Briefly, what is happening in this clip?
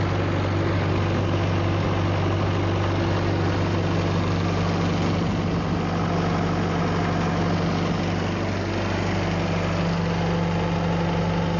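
2008 JCB 8040 mini excavator's diesel engine idling steadily.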